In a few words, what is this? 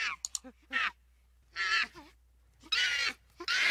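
animal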